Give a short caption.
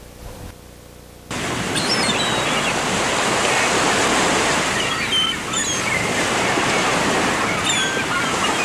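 Outdoor ambience: many birds chirping over a steady hiss.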